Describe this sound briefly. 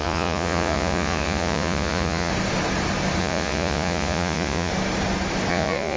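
Car ferry's engine running with a steady low drone and hum.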